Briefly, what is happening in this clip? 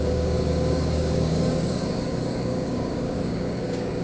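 LiAZ-5292.65 city bus engine and road noise heard from inside the passenger cabin while the bus drives.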